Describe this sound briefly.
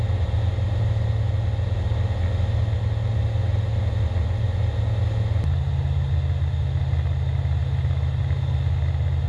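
Light aircraft's Rotax four-cylinder engine and propeller droning steadily at climb power, heard inside the cockpit.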